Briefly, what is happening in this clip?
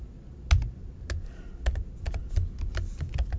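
Typing on a computer keyboard.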